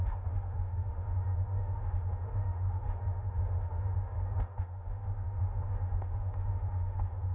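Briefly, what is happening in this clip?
Steady low rumble of wind and road vibration picked up by a handlebar-mounted GoPro Hero 4 as a bicycle rolls along a concrete bridge path, with a few faint ticks and knocks scattered through it.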